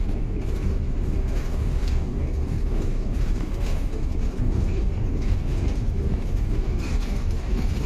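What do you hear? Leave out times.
Steady, loud rumble of a moving vehicle heard from inside: engine and road noise with a strong low hum.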